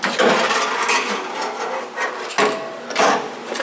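Stainless steel sheet-metal front cover of an ozone generator cabinet being handled and lifted off: scraping and rattling metal, starting with a sharp knock, with further clanks about two and a half and three seconds in.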